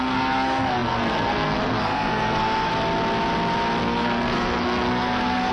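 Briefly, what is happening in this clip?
Honda Integra Type-R's four-cylinder engine heard from inside the cabin at racing speed. It climbs through the revs with two sharp drops for upshifts.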